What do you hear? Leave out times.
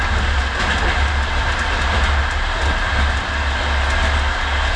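Inside a compartment sleeping car of a moving passenger train: the steady low rumble of the carriage running on the rails, with a few clacks of the wheels over rail joints now and then.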